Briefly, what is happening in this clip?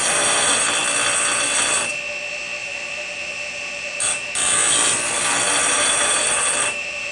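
Bench grinder running with a steady whine while the steel teeth of a band-sawmill blade are pressed to the grinding wheel one after another, sharpening them.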